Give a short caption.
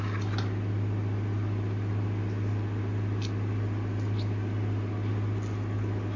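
A steady low electrical hum, like a fan motor, with a few sharp little clicks as fingers pick lemon seeds out of the juice on a steel plate.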